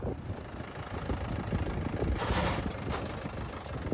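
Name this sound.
tractor engine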